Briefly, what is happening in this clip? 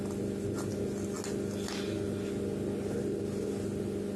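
Machete blade cutting at a wooden branch.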